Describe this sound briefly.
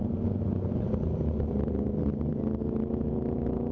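Motorcycle engine running at steady revs on the move, over a low rumble.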